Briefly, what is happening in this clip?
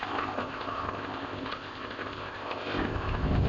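Hardtail mountain bike riding down a dirt trail: tyres rolling over loose dirt and rock, with the bike rattling.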